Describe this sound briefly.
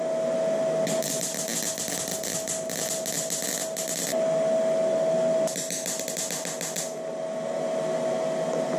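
Wire-feed welder laying short beads on a steel coolant pipe.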